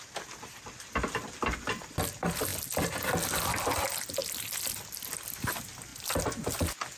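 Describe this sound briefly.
A wooden spoon stirs chopped green beans, grated carrot and tomato paste in a hot metal pot, giving scattered knocks and scrapes against the pot along with wet squelching.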